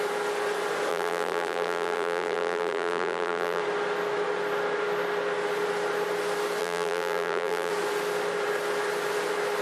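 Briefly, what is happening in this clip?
1.5 HP Penn State Industries two-stage dust collector running with a steady whine and a rush of air through the hose.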